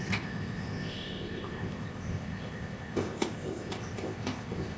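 Nigella seeds frying in a little hot oil in a nonstick pan, with a faint sizzle over the steady low hum of the induction cooktop. A few light clicks of a spatula against the pan come about three to four and a half seconds in.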